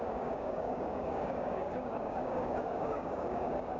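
Steady din of many people talking at once, a loud crowd hubbub with no single voice standing out.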